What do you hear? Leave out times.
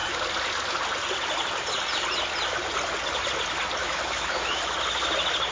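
Fast-running woodland stream flowing steadily, an even rush of water.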